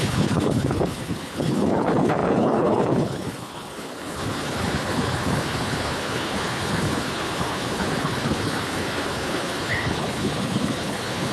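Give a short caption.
Surf breaking and washing up a sandy beach, a steady hiss of waves.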